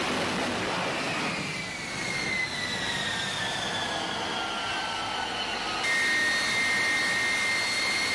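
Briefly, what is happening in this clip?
F-35B Lightning II jet engine running loud and steady during short-takeoff/vertical-landing flight, including hovering over the deck. The sound changes abruptly a few times.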